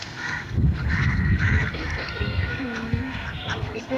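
Ducks calling in a run of short, arched calls, with lower drawn-out calls near the end.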